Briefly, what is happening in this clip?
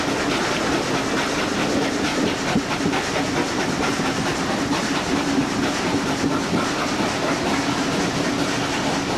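Steam-hauled heritage train heard from a carriage window on a curve: steady running noise of the carriage wheels on the rails, with the steam locomotives working hard up the grade.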